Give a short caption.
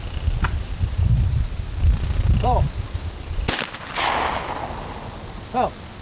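Shotgun shots at skeet.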